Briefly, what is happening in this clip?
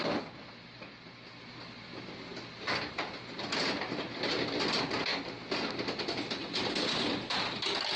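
Carrom Superstick dome hockey table in play: bursts of hard plastic clacking and rattling as the control rods are worked and the players hit the puck, in several flurries with short lulls between them.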